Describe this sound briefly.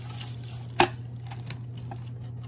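Upright vacuum cleaner running over carpet with a steady low hum, picking up debris that crackles and rattles irregularly through the nozzle.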